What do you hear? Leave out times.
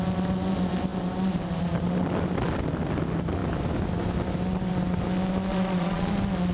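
Blade QX3 quadcopter's electric motors and propellers running in flight, heard from the GoPro mounted on it: a loud, steady hum with higher whines above it, all shifting a little up and down in pitch as the motors speed up and slow down.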